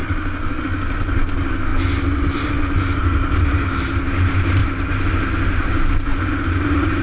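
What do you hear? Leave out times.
Dirt bike engine running at a steady riding speed.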